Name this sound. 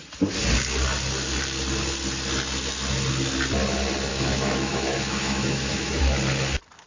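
power tool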